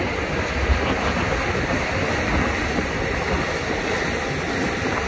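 Heavy diesel earthmoving machinery at work, giving a steady, even rumbling noise with no single strong stroke.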